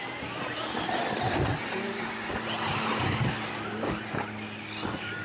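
Large electric RC cars running, the brushless motor whine rising and falling over tyre noise, with two loud thumps about one and three seconds in.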